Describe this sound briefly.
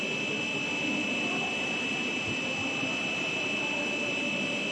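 Cast stretch film extrusion line running: a steady drone of its extruder motors, gearboxes and blower, with a steady high whine over it.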